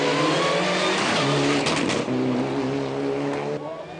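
Turbocharged four-cylinder engine of a Mitsubishi Lancer Evolution competition car, revving hard at race pace. Its pitch shifts a couple of times as the revs change, and it drops away near the end.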